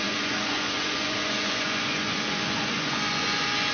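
Small 5-axis CNC router running steadily while carving a bust: a constant spindle whine with several steady tones under an even cutting hiss.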